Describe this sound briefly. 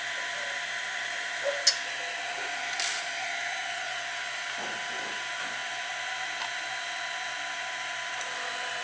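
Printrbot Play desktop 3D printer running: a steady whir and whine from its cooling fan and stepper motors, with a few short clicks and knocks scattered through.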